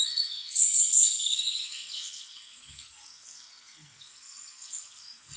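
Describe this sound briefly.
Small birds chirping and twittering, in many short high calls.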